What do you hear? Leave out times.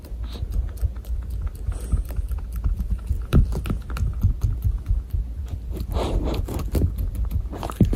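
Border collie chewing something hard, in irregular crunches with short pauses.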